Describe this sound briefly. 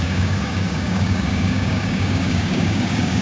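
Steady in-cabin running noise of a Mahindra Thar on a wet highway: a constant low engine and tyre hum.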